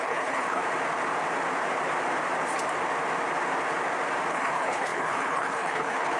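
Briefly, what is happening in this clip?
Steady cabin noise of a jet airliner in cruise: an even, unbroken rush of airflow and engine noise heard from inside the passenger cabin.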